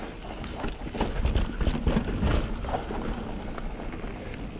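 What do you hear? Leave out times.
A mountain bike, a 2023 Ibis Ripmo V2S, running fast down a dirt trail: wind rushing over the microphone, tyres rumbling on the dirt, and a steady clatter of knocks and rattles as the bike goes over bumps.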